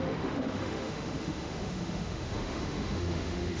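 Steady heavy rain with low rumbling thunder: a thunderstorm. A voice starts speaking right at the end.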